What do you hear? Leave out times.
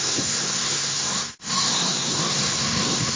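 First a few light knocks as a wooden board is handled.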